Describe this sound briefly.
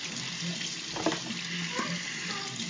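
Bathroom sink tap running steadily into the basin, an even hiss of water.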